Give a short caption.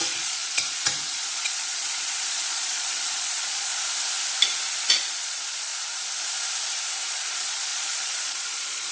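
Minced garlic sizzling in olive oil in a stainless steel saucepan, with scattered crackles and pops.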